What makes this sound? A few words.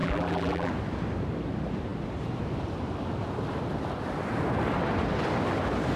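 wind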